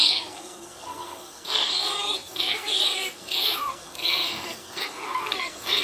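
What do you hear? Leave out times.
Pinscher puppies yapping in short, high-pitched barks, over and over in quick irregular bursts as they play-fight.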